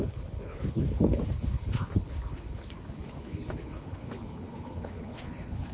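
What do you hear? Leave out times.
Irregular low thumps and rustling of a handheld phone being carried while walking along a stone path, with faint outdoor background.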